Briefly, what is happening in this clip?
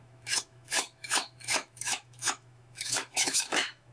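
A deck of tarot cards being shuffled by hand.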